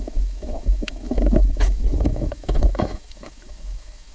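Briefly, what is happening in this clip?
Muffled underwater rumble of water moving against an underwater camera housing.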